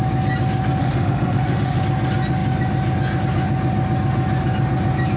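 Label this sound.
locomotive engine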